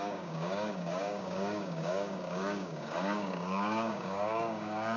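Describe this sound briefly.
Radio-controlled aerobatic model airplane's engine and propeller running hard.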